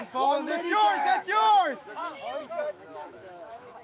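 Sideline voices shouting, loudest in the first two seconds, then quieter talk and chatter.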